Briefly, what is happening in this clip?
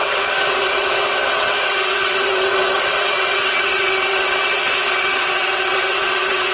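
Carpet-cleaning extraction machine's vacuum running steadily with a constant whine, as the extraction wand is drawn across wet carpet.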